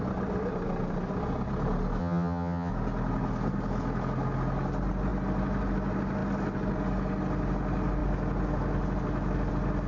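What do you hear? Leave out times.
Zetor 7245 tractor's four-cylinder diesel engine running steadily while the tractor drives along, heard from inside the cab.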